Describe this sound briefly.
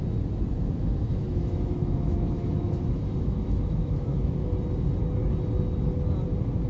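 Jet airliner cabin noise from a window seat over the wing: a steady low rumble of the engines and airflow, with a couple of steady hums and short higher hums now and then.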